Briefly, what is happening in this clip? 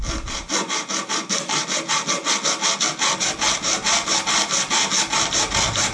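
Hand hacksaw cutting through a thin gold-coloured metal profile strip held in spring clamps.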